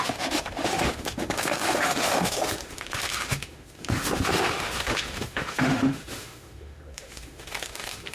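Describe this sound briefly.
Plastic shrink-wrap crinkling and tearing as a sealed trading-card box is unwrapped.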